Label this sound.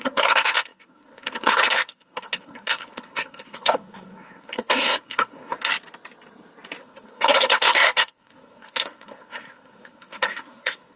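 drill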